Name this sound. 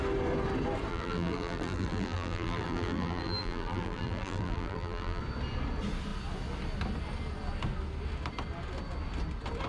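steam locomotive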